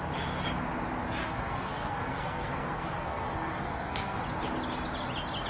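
Steady background noise with faint, scattered bird calls and a single sharp click about three and a half seconds in.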